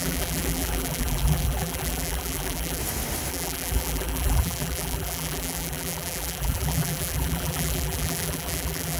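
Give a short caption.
Rain falling steadily.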